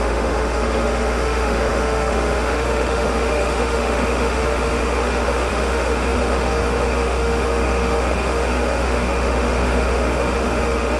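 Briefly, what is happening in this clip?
Triumph Explorer motorcycle's three-cylinder engine running at a steady cruise, its pitch holding nearly level, over a heavy rumble of wind on the microphone.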